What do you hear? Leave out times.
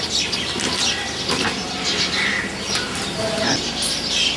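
Small birds chirping and twittering throughout, in many short, quick calls.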